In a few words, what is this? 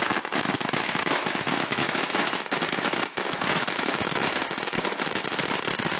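firecrackers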